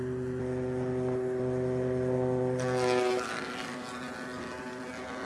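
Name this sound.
wood lathe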